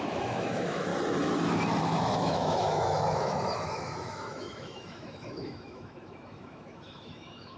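A motor vehicle passing close by on the street: its engine and tyre noise swell to a peak about one and a half seconds in, then fade away, leaving a quieter steady traffic background.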